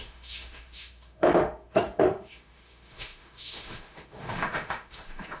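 A glass bowl and a drinking glass set down on a desk: three clunks close together, about one to two seconds in, among soft footsteps and rustling.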